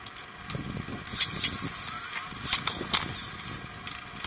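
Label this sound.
cordless drill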